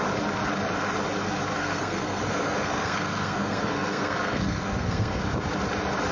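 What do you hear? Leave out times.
Military helicopter hovering, its rotor and engines making a steady drone, with wind buffeting the microphone.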